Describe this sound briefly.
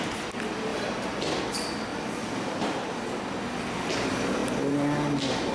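Camera handling noise: fingers rubbing over the camera's microphone, a steady rustle broken by a few clicks and brief high pings.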